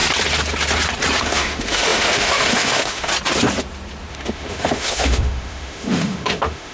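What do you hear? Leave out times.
Brown kraft packing paper rustled and crumpled as hands dig through it in a cardboard box.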